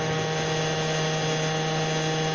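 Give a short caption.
Model airplane's engine and propeller running steadily at high speed, heard loud and close from a camera on board.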